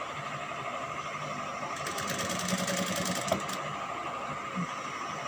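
Industrial sewing machine's motor humming steadily while it stands idle, as fabric is arranged under the presser foot. From about one and a half to three and a half seconds in, a denser rustling comes from the fabric being handled.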